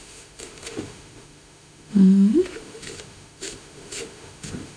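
A colored pencil being turned in a handheld pencil sharpener, its blade shaving the wood in short, regular scraping strokes about two a second. A brief low hum about two seconds in is the loudest sound.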